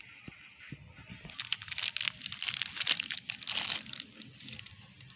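Plastic packaging crinkling and tearing as a new replacement part is unwrapped. There are a few light crackles at first, then a dense stretch of crinkling from about one to three and a half seconds in.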